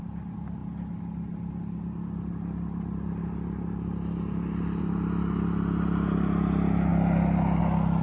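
A steady engine drone that grows louder to its peak about seven or seven and a half seconds in, then eases off, like a motor vehicle passing.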